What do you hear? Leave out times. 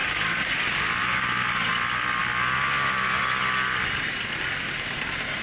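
Small moped engines running in a crowd of bikes.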